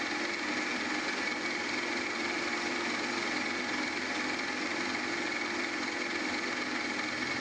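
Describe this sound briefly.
Small milling machine running steadily, its spindle driving a homemade hardened drill-rod cutter that cuts the teeth of a small 14-tooth helical gear.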